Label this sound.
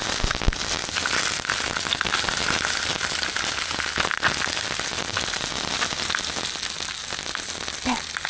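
campfire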